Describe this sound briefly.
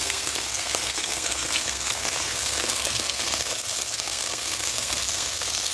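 Whole bata fish sizzling in hot oil in a wok.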